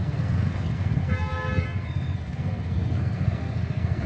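Suzuki V-Strom SX's single-cylinder four-stroke engine and exhaust running at low revs as the bike rides slowly, a steady low note. A vehicle horn toots briefly about one and a half seconds in.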